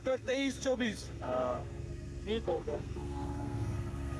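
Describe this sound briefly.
Steady low drone of a tractor engine driving a wheat thresher, heard under men's talk.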